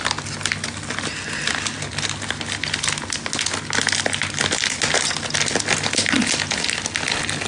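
Plastic bag of shredded cheese crinkling in the hand as the cheese is shaken out, in many small irregular crackles, over a steady low hum.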